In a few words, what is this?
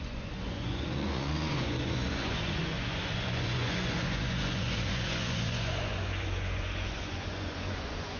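passing vehicles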